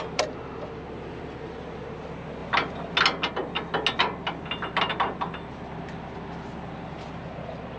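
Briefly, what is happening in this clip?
Heavy-duty tow truck's diesel engine idling steadily, with scattered sharp metallic clanks and clicks of tow gear being handled at the underlift.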